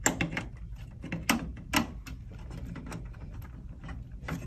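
Light clicks and knocks of a DVR's capture card and its cables being handled and worked into the expansion slot inside a metal computer case. A few sharper taps come in the first two seconds, with softer ticks after.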